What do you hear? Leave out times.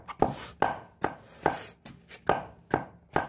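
Knife chopping plant stalks for pig feed.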